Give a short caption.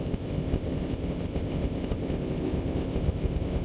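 2003 Mustang SVT Cobra's supercharged 4.6-litre V8, through a MAC exhaust, running at speed on track under heavy wind and road rumble.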